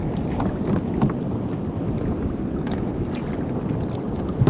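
Wind buffeting the microphone on a kayak out on open water, a steady rushing noise, with a few sharp clicks and knocks scattered through it; the loudest knock comes near the end.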